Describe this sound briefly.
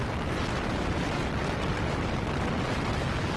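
1992 Kawasaki Zephyr 550 motorcycle riding steadily at road speed: constant wind rush on the bike-mounted microphone mixed with the engine running underneath.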